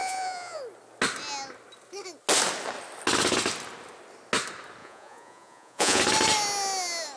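Fireworks display: sharp bangs from bursting shells, a quick run of crackling pops near the middle, and twice a whistling firework whose whistle slides down in pitch for about a second and a half.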